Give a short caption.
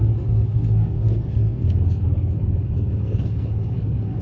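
Steady low rumble of a moving vehicle heard from inside its cabin.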